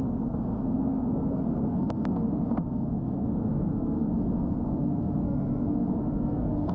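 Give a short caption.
Steady rush of wind buffeting a bicycle-mounted camera's microphone while riding, mixed with the low hum of tyres rolling on asphalt. A few faint ticks sound now and then.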